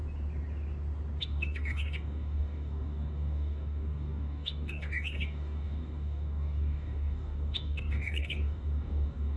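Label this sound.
bulbul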